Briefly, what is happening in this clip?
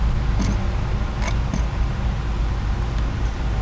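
Plastic quadcopter propellers being handled and fitted onto the motors: a few faint clicks over a steady low background rumble.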